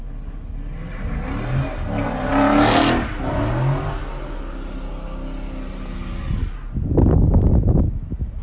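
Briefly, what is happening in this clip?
Phone-recorded clips of a Dodge Charger SRT8 392's 6.4-litre HEMI V8 running and revving.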